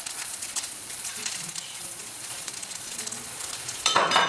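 Rice with sausage, bacon and egg sizzling and crackling in a pot over the heat while shoestring potato sticks are sprinkled on top. A short, louder sound comes about four seconds in.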